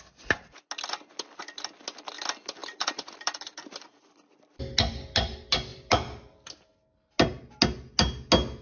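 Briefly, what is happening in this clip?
Hand tools working loose the rear sway bar end link and lower shock bolt.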